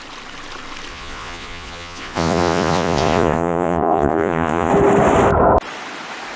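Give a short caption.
Rushing stream water, a steady noisy wash that grows gradually louder.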